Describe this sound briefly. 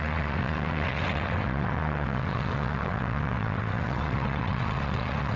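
De Havilland Gipsy Major 10 four-cylinder inverted inline engine of an Auster light aircraft running at low taxiing power, propeller turning.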